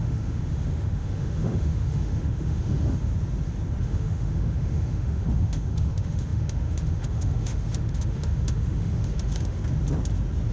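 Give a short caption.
Road noise inside a car cabin at highway speed on wet pavement: a steady low rumble of tyres and engine with a wash of wind and spray.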